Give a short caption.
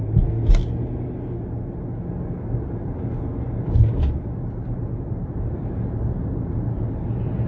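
Steady low rumble of a car's engine and tyres heard from inside the cabin while driving.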